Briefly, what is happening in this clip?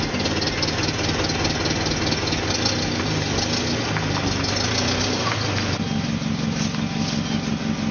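Hyster forklift engine running as the forklift lifts the aluminum tailgate.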